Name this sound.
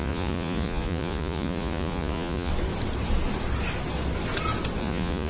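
crayon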